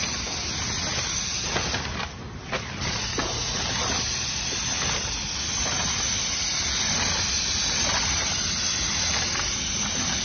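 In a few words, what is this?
paint sprayer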